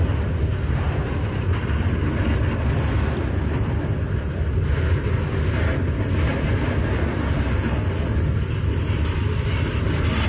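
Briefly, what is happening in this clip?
Freight train of covered goods wagons rolling past, a steady noise of steel wheels running on the rails with repeated clacks as the wheels cross the rail joints.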